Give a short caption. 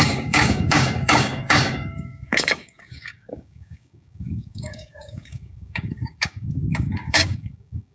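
Club hammer banging an 18 mm 12-point steel socket onto a seized locking wheel nut, to force it over the nut in a tight fit.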